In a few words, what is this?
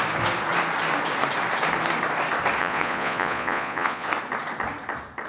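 applause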